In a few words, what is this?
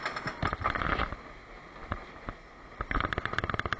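conveyor lift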